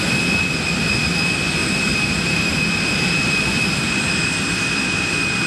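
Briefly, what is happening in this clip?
Boeing 747-400 jet engines running steadily on the ground, a continuous rumble with a steady high-pitched whine over it.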